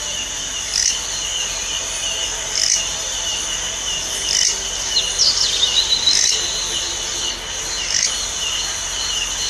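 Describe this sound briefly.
Insect chorus of a warm night: a steady high chirring of crickets.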